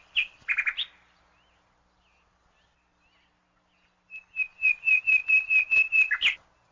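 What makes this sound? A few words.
bird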